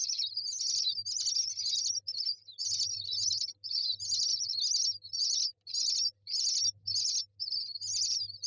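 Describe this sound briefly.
Common myna nestlings begging for food.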